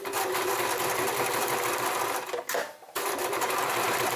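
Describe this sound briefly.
Domestic electric sewing machine running steadily as it stitches a seam through hammock fabric.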